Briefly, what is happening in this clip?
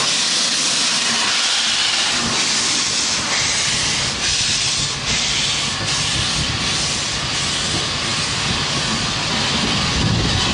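Narrow-gauge steam locomotive hissing steam.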